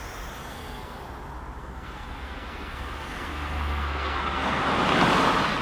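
A car passing by: engine rumble and road noise swell over a few seconds to a peak about four and a half seconds in, then fade quickly, over a steady low street hum.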